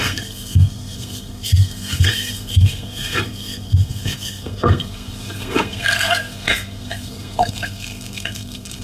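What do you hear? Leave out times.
A wooden rolling pin rolling out bao dough on a floured wooden board: faint rubbing and a series of soft knocks as the pin goes back and forth and taps the board.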